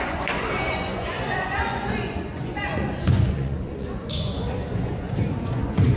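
A basketball bouncing on a hardwood gym floor, with one sharp thud about halfway through, over the chatter of voices in the gym.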